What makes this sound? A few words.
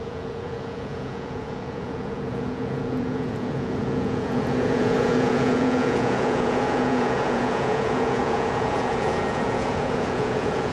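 freight train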